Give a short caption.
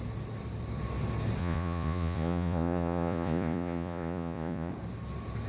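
200-ton Niagara mechanical punch press running on a factory floor.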